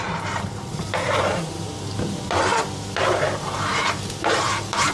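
Diced onion being pushed off a plastic cutting board with a knife into oil in a frying pan, starting to sizzle. About six sharp knocks and scrapes of the knife blade against the board are spread through it.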